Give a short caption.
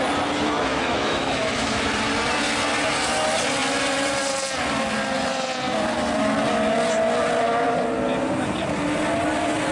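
Super 1600 rallycross cars racing, several engines revving up and dropping back through gear changes and corners, their pitches overlapping and rising and falling all through.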